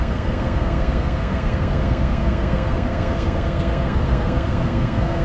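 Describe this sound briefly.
Steady flight-deck noise of a Bombardier Challenger 350 on approach to land: rushing airflow and the hum of its twin turbofan engines, with a few steady tones over a deep rumble.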